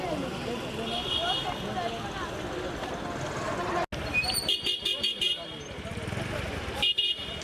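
Crowd of people talking over one another while a high-pitched vehicle horn sounds: a toot about half a second in, a run of quick beeps around five seconds, and a short toot near the end. The sound drops out for an instant about three and a half seconds in.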